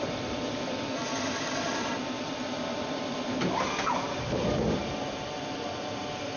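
Crankshaft milling machine running with a steady high whine and hum and a brief hiss. About three and a half seconds in, the whine dies away as the spinning crankshaft comes to a stop, with a few clunks and a sharp knock, and a lower steady hum is left.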